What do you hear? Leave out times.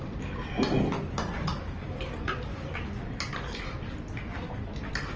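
Spoons tapping and scraping small bowls of papri chaat as three people eat quickly, with scattered short clicks and crunches over a steady background hiss.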